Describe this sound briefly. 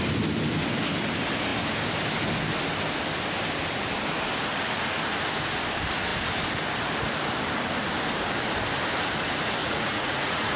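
Heavy thunderstorm rain pouring steadily.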